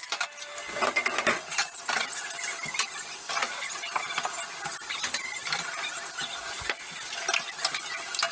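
Dishes and cutlery clinking and clattering as they are rinsed at a kitchen sink and put into a dishwasher, over the steady hiss of running tap water.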